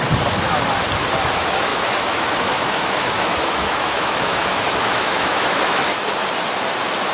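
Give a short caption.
Heavy rain falling steadily onto waterlogged grass and standing water.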